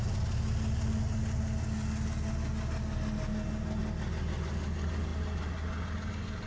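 Canadian Pacific GE ES44AC diesel locomotive, a mid-train unit, passing close with its engine running steadily, over the rumble of double-stack container cars rolling by. The sound eases slightly in the second half.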